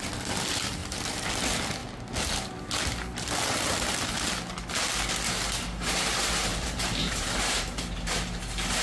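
Black plastic bag lining a shipping box, crinkling and rustling in uneven bursts as it is pulled open and handled.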